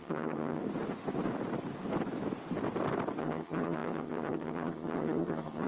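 Wind noise on the microphone, an irregular rushing that rises and falls in level.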